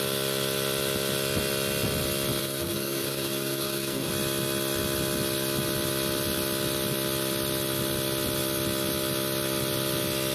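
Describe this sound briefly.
VéloSoleX moped's small single-cylinder two-stroke engine running at a steady cruising speed, an even buzz that holds one pitch.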